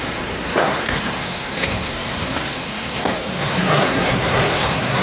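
A large knife filleting a mahi-mahi on a plastic cutting board: a few scattered sharp knocks and taps of blade and fish against the board over a steady background hiss.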